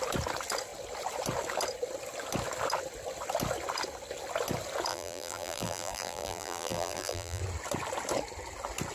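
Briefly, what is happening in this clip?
Homemade hydraulic ram pump running.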